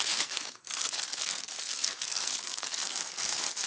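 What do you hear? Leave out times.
Plastic film wrapping on a pack being gripped, crinkled and torn open by hand: a series of loud rustles and crackles with short pauses between them.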